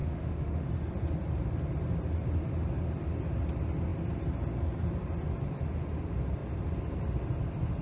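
Mercedes GLK 250 heard from inside the cabin while driving at about 75 to 80 km/h and gently accelerating: steady low road and drivetrain noise.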